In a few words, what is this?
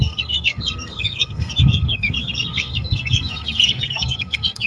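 chicks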